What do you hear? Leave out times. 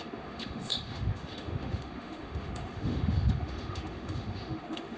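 Close-miked mouth sounds of chewing a soft mash of crumbled bajra roti, dal and rajma, in irregular soft bites. Now and then come faint squishes of fingers mixing the food in the plate.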